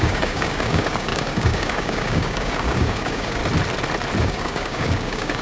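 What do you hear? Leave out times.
Rain striking a car's windshield and body, heard from inside the vehicle: a steady, dense patter of drops.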